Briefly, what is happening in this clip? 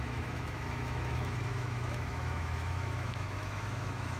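An engine running at a steady idle.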